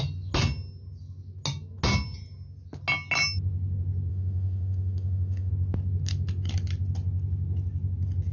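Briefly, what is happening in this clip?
A small hammer strikes the back of a knife blade pressed onto a folded thin sheet-metal star on a wooden board.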